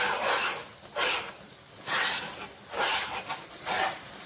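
Spoon stirring rice flour into boiling jaggery syrup and coconut in a pan, working it into a dough. The scraping and mixing come in strokes about once a second.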